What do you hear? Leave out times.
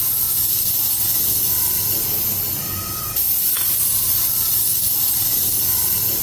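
Salt poured in a stream into a tub of water.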